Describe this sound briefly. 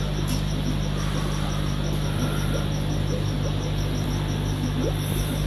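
Steady mains-frequency electrical hum from aquarium equipment.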